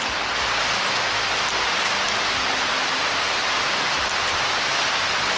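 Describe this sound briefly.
Steady, even rushing hiss of outdoor background noise, like running water, with a few faint clicks.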